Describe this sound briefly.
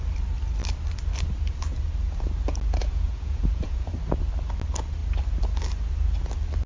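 Dachshund biting and chewing a crisp green vegetable stalk: a run of sharp, irregular crunches, over a low steady rumble.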